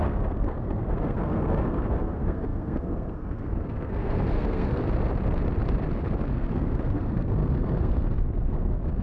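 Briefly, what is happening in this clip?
Wind buffeting the microphone through an open car window while driving, with road and engine noise underneath. The noise is loud and steady and heaviest in the low end.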